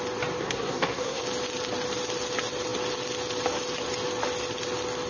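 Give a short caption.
Garlic, ginger and sliced shallots sizzling in oil in a nonstick pan on an induction cooktop, with a steady hum from the cooktop. A wooden spoon knocks lightly against the pan now and then during stirring.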